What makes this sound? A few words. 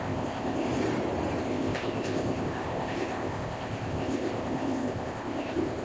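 train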